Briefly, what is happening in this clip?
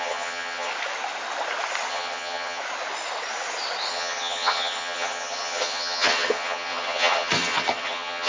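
Stones clacking against stones as river rocks are set down on a pile.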